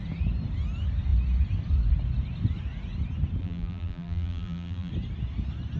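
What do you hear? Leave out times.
A large flock of great-tailed grackles calling together: a dense chorus of overlapping rising, squeaky whistles, over a low rumble.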